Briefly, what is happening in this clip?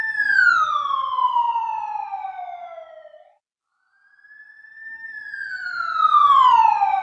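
Siren wailing.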